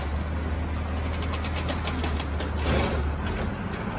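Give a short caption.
Peterbilt 320 garbage truck's natural-gas engine running steadily as its Amrep HX-450 automated side-loader arm reaches out, grabs and lifts a recycling cart. Several sharp clunks are heard along the way.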